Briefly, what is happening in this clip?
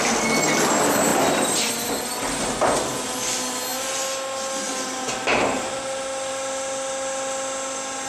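Warehouse loading noise: a wooden pallet scraping and knocking on a concrete floor.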